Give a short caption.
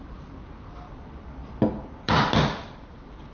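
Hands handling a ceramic mixing bowl.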